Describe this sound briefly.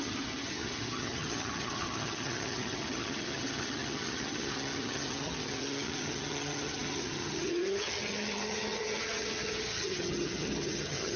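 440 two-stroke engine of a golf cart running as the cart drives along.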